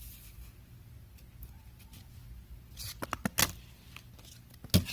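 Plastic coin flips being handled: soft crinkles and clicks, a cluster of them about three seconds in and one sharp click near the end, over quiet room tone.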